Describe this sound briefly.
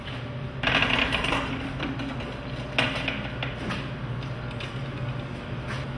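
Handling noises as a block of ice is moved on a chain-hoist frame.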